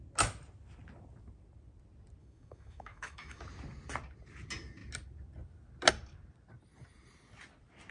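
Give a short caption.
Savage Springfield Model 120 single-shot .22 rifle being handled between shots, its bolt and action making a series of small metal clicks.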